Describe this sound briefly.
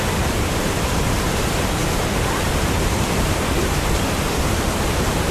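Partly iced-over waterfall rushing steadily, a dense even roar of falling water.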